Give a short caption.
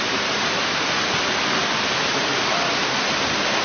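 Steady rush of a mountain stream and its waterfalls: a constant, even hiss of falling water.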